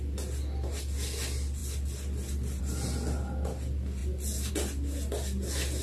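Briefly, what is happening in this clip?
Omega 10049 boar-bristle shaving brush face-lathering shaving cream: faint, repeated scrubbing strokes of wet bristles over two days' stubble, over a steady low hum.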